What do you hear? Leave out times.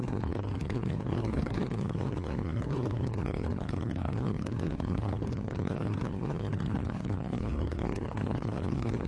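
Steady rumbling drone of an aircraft engine and airflow, heard from inside the cabin, with wind buffeting the microphone. It does not change throughout.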